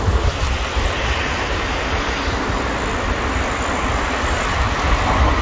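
Steady road-traffic noise from passing vehicles, an even hum over a low rumble, growing a little louder near the end.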